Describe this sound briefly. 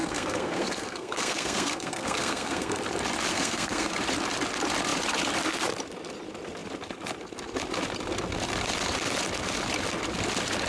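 Downhill mountain bike clattering over a rough forest trail, heard close up from a camera mounted on the bike: a continuous rush packed with rapid knocks and rattles.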